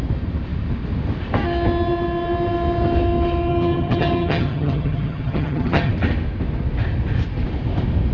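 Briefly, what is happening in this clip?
Passenger train running at speed, heard from the coach: a steady rolling rumble with paired wheel clicks over rail joints.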